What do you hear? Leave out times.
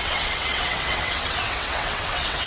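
Songbirds singing over a steady rush of forest stream water.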